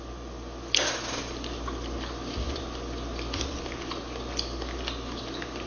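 Cooked crab legs being cracked and pulled apart by hand: a sharper crack about half a second in, then scattered small clicks and crackles of shell, over a steady low hum.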